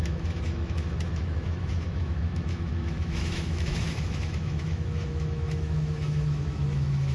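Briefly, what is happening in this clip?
Car driving along: steady low engine and tyre rumble.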